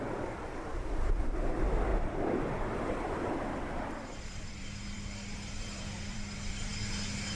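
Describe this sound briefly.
Fairchild Dornier Alpha Jet's twin Larzac turbofans: a broad rumble as the jet flies overhead.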